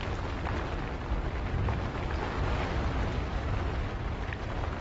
Chapel Fields, Helperthorpe, Malton, UK - inside poly tunnel ... outside thunderstorm ...
inside poly tunnel ... outside thunderstorm ... mics through pre-amp in SASS ... background noise ...